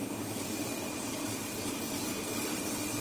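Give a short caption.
Very long metre-gauge train of coupled Rhaetian Railway Capricorn electric multiple units rolling steadily past: continuous wheel and rail noise with a faint, steady high squeal from the wheels.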